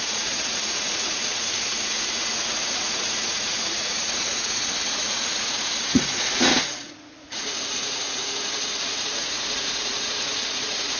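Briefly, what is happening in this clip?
Lego Technic electric motor and gear train running steadily as it turns and tilts a model-car display stand.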